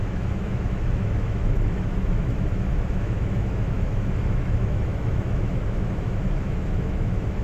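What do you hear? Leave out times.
Steady road and engine noise inside a car's cabin while driving on a motorway: a constant low rumble with no change in pace.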